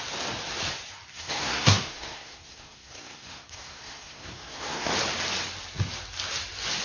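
Clear plastic packaging crinkling and rustling as a folded suit is handled in its bag, uneven and stop-start, with a couple of sharper crackles, about one and a half and five and a half seconds in.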